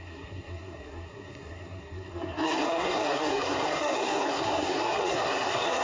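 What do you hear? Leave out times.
Starship prototype's Raptor rocket engines: a moderate distant rumble.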